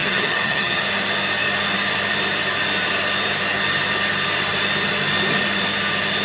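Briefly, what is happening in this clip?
Sammic SL1200BP hood-type commercial dishwasher running its final rinse: a steady motor and pump whine.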